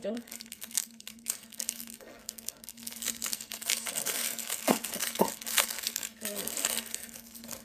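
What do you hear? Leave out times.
Clear plastic packaging bag crinkling in the hands as it is unwrapped, an irregular run of crackles.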